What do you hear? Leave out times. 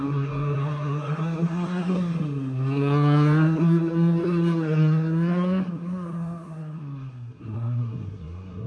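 Rally car engine, its note rising and falling several times as it accelerates, lifts off and accelerates again.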